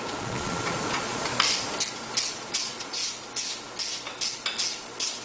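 Hand socket ratchet turning a bolt: a quick run of ratcheting strokes, about three a second, starting one and a half seconds in.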